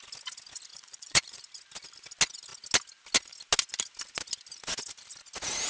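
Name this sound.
band saw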